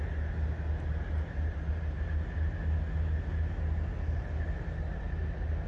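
Steady low rumble of idling diesel engines around parked semi trucks, with a thin, steady whine on top.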